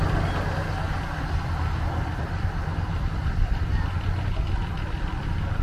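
Steady low drone of a river passenger boat's engine, heard on board while underway.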